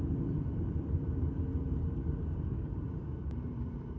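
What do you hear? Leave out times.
Boeing 737 MAX 8 landing, heard from the cabin: a steady low rumble.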